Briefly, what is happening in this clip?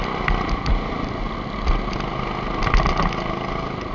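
Go-kart engine heard from a camera mounted on the kart.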